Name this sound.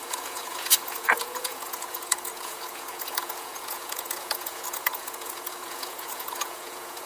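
O-ring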